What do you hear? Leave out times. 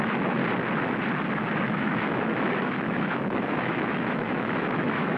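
Dense, steady roar of battle noise on an old film soundtrack.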